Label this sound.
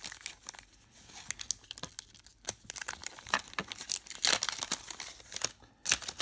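card pack wrapper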